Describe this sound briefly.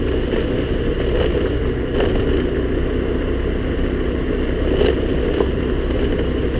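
Honda scooter engine running steadily under way, with a few clattering knocks along the way.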